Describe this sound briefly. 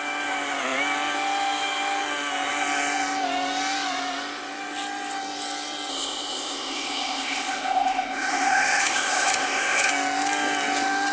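An engine running steadily, its pitch wavering slightly now and then, with scattered clicks and scrapes of corrugated plastic drain pipe and fittings being handled.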